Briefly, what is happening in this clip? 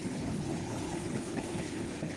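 Bangladesh Railway diesel locomotive and its long rake of passenger coaches passing close by.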